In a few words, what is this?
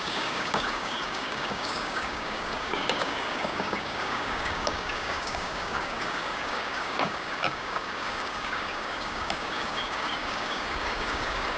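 lemon squeezer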